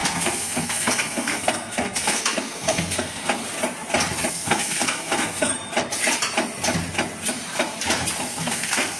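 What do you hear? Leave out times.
JBZ-500E 30-ton hydraulic paper plate machine running: steady mechanical clatter and dense clicking over a hiss.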